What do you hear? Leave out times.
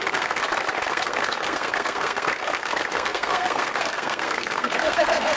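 A small crowd applauding steadily with many hands clapping, just after a couple is pronounced married.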